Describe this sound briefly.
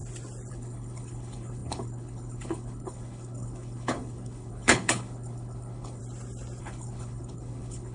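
Wooden spatula knocking against a stainless-steel frying pan while ground pork is stirred.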